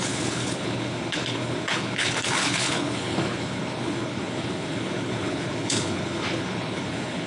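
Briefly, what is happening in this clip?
Fishing tackle being handled: scattered clicks and knocks of rods and gear, with rustling of soft-plastic bait packs and a tackle bag, over a steady low hum.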